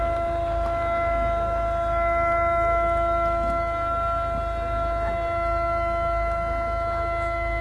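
A steady, unwavering held tone with overtones, over a low rumble.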